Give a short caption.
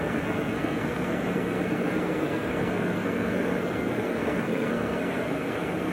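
Passenger elevator running.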